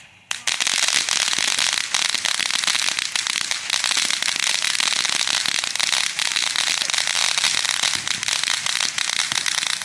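Ground fountain firework spraying sparks: a couple of pops as it lights, then a loud, continuous hiss thick with fine crackling from about half a second in, cutting off suddenly near the end as the fountain burns out.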